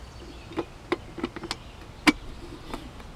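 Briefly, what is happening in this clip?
Steady outdoor background hiss.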